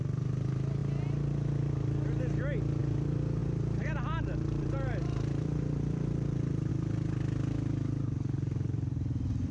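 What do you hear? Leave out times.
Honda Rubicon ATV's single-cylinder engine running steadily close to the microphone, a loud low hum that holds the same pitch. A few short shouted voices break in over it.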